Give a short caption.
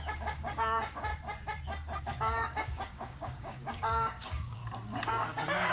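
Chickens clucking in a steady run of short, repeated calls.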